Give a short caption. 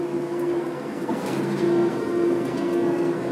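Mercedes-Benz O405 city bus with its OM447H six-cylinder diesel and ZF 4HP500 four-speed automatic running under way: engine drone with steady gear whine and a few knocks.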